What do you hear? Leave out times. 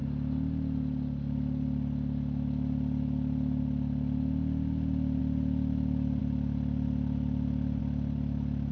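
Audi S3 8V's turbocharged 2.0-litre four-cylinder with an aftermarket cold air intake.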